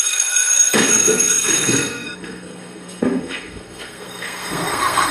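A steady ringing tone made of several fixed pitches, like a bell, sounds for about two and a half seconds and stops. A low hum and a single knock about three seconds in follow, with room noise rising near the end.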